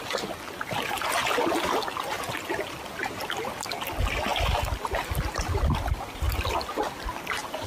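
Small lake waves lapping and trickling with faint little splashes. From about halfway through, low gusts of wind rumble on the microphone.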